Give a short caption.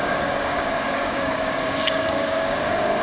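Motorboat engine running steadily under way, over the rush of water along the hull.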